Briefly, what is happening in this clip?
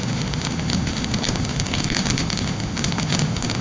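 Log campfire burning, crackling with irregular sharp pops.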